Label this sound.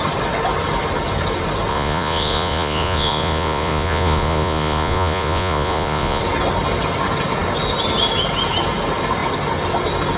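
bird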